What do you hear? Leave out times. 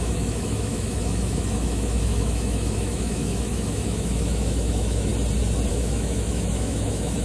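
Steady low mechanical rumble and hum, unchanging throughout, with no birdsong standing out.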